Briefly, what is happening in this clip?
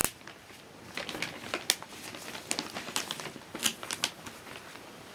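A sheet of newspaper being handled and crinkled, making a run of sharp, irregular crackles and rustles.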